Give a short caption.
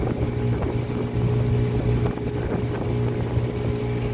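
Engine of a small open motor launch running steadily under way, with a hiss of water and wind over the hull.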